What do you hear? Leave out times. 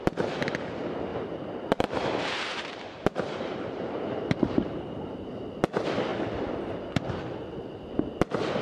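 Aerial fireworks going off in a steady barrage.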